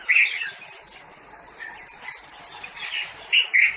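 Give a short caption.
Red-vented bulbul chirping: short, sharp calls repeated at irregular intervals.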